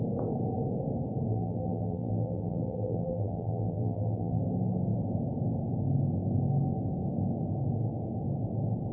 Donut No., St. Louis, Missouri, USA - Donut No. 3
Geophone recording from Donut No. 3 by Fletcher Benton at Laumeier Sculpture Park captures heavy freeway traffic nearby.